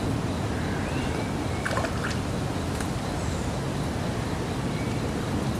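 Steady outdoor background noise by the water, with a few faint clicks about two and three seconds in.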